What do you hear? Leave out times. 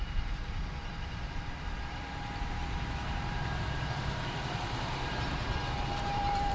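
Fendt 1050 tractor's six-cylinder turbocharged diesel running under load as it pulls a John Deere N530C air seeder, with a steady high whine over the engine.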